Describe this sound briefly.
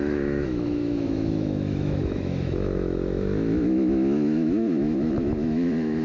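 Yamaha motocross bike's engine revving up and dropping back again and again as the rider accelerates, shifts and slows around the dirt track.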